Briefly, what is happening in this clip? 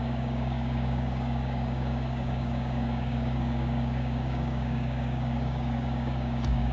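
Kubota BX23S compact tractor's three-cylinder diesel running steadily while its backhoe is worked.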